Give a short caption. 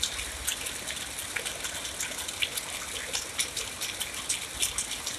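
Steady rain: an even hiss thick with many sharp, close drop impacts.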